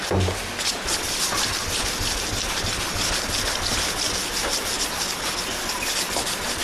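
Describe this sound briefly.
Fine P2000 abrasive paper rubbed back and forth by hand along a steel knife blade clamped in a vise, a steady rasping hiss.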